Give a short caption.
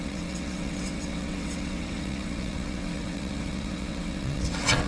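Steady low hum with faint hiss from an EICO signal tracer's speaker, its RF probe held on a tube radio's loop-antenna tuning circuit.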